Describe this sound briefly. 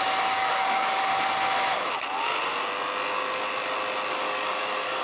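Scattered clicks and handling knocks.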